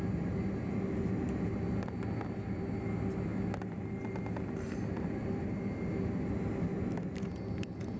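Embraer jet's turbofan engines running at taxi power, heard from inside the cabin while the plane taxis. A steady hum with a few held low tones.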